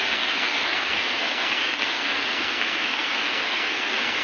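River swollen into a muddy flood torrent after heavy rainfall, rushing with a steady, even noise of churning water.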